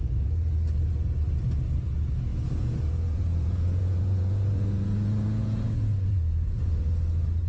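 Innocenti Coupé's BMC A-series four-cylinder engine heard from inside the cabin while driving, a steady low drone. Its pitch climbs for a few seconds as the car accelerates, then drops back about five and a half seconds in.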